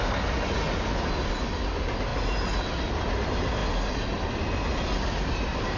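Freight train's cars rolling past at close range: a steady rumble and rattle of steel wheels on the rails, with no let-up.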